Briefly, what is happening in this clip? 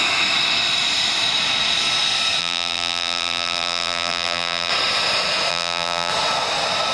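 F-35A Lightning II's Pratt & Whitney F135 jet engine taxiing past: a steady high whine of several held tones over a rushing jet noise.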